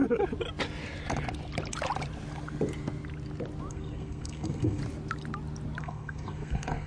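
Lake water sloshing and splashing at a boat's side as a caught fish is lowered by hand into the water and released, with a few sharp knocks and a steady low hum underneath.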